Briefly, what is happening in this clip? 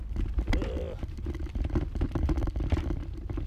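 Bicycle rolling fast down a rough gravel track: wind buffets the microphone and the tyres crunch and rattle over stones.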